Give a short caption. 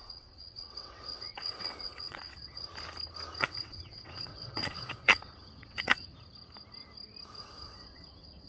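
Insects chirping in the field: a steady, rapidly pulsing high trill, with a few sharp clicks over it.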